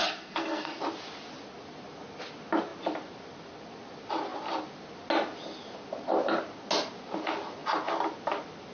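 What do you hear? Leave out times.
Painted wooden shape blocks clacking against each other, the wooden peg board and the tabletop as a toddler picks them up and sets them down. The knocks come irregularly, one or a few at a time with short pauses between.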